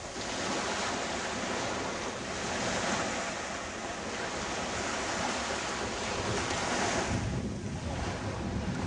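Small waves breaking and washing onto a sand beach, with wind buffeting the microphone.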